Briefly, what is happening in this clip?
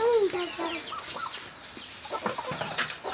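Aseel chickens clucking and calling in a string of short calls.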